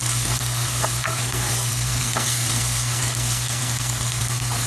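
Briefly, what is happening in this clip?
Chopped onion hitting hot oil with cumin seeds in a nonstick pan.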